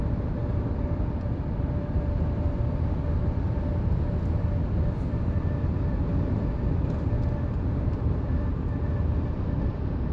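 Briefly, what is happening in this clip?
Inside a Honda Element's cabin at highway speed: steady road and wind noise with a steady whining tone running through it, the random mystery noise that comes only at 50 mph and above and is not the air-conditioning system.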